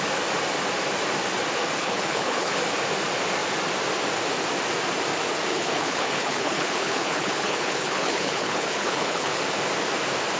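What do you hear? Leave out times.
Waterfall cascading over rock ledges into a pool: a steady, unbroken rush of water.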